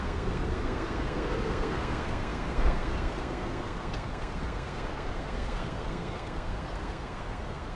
Recordings in a Fatsia, Malvern, Worcestershire, UK - Wind Storm
Overnight wind storm recorded inside a leafy shrub for protection. I used a Mix Pre 6 II with 2 Sennheiser MKH 8020s.
England, United Kingdom, 4 April 2021, 23:00